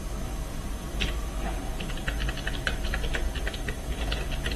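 Typing on a computer keyboard: a single key click about a second in, then a quick, uneven run of key clicks from about two seconds on.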